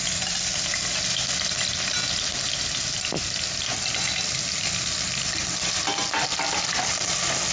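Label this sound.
frying food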